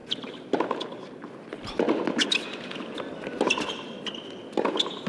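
Tennis rally on a hard court: sharp racquet strikes on the ball every second or so, with short high shoe squeaks on the court between them.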